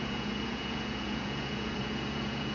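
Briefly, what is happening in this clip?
Hot oil sizzling steadily in a frying pan as an egg fries crisp, over a steady low mechanical hum with a thin high whine.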